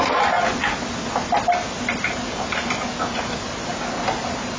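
Small clicks, knocks and rattles of hands working the front control circuit board of an Ampeg VT-120 tube amp loose from its metal chassis: a busy cluster of rattles at the start, then scattered single ticks.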